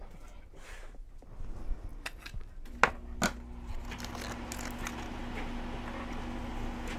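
Light clicks and taps of costume jewelry being handled and sorted, with two sharper clicks about three seconds in. A steady low hum comes on about two and a half seconds in and continues.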